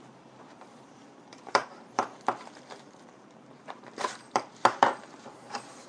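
A run of small sharp clicks and taps, about ten over a few seconds and loudest past the middle, from hands working needle, thread and buckskin while hand-stitching a leather pouch.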